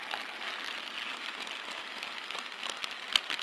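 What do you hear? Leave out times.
HO scale model freight train rolling along the track, heard from a small camera riding on a flatcar: a steady rattling of small metal wheels on the rails, peppered with many little clicks.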